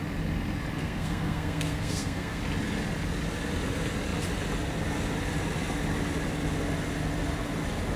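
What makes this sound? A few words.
engine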